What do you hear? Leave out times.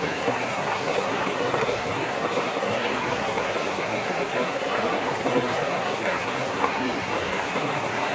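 Steady rushing water of a swimming pool, dotted with faint small ticks and splashes.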